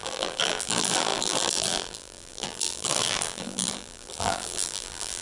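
Metal hand tools clinking and knocking on a workbench while a screwdriver is swapped for a smaller one: a run of quick clicks and knocks, then a sharper knock about three seconds in.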